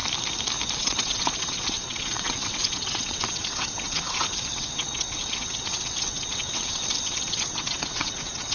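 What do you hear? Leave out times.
Thick beef stew simmering in a small cast-iron cocotte: a steady hiss dotted with many small irregular pops.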